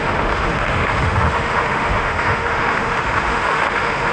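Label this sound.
bicycle tyres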